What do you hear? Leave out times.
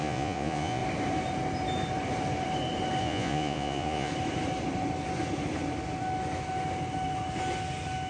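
Electric KRL commuter trains passing close by at a level crossing, with a heavy, continuous rumble of wheels and running gear.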